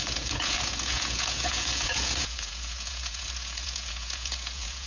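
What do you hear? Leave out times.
Fried rice sizzling in a hot pan as it is stir-fried, the spatula scraping and clacking against the pan.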